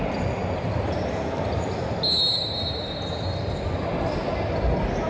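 Crowd chatter in a large indoor sports hall, with a referee's whistle blown once, short and shrill, about two seconds in.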